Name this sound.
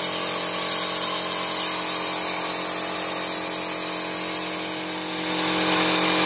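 spray gun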